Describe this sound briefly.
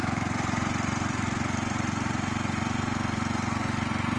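Suzuki Nex four-stroke single-cylinder scooter engine, swapped into a Vespa PX, idling steadily just after an electric start. The note is not as rough as a Vespa's.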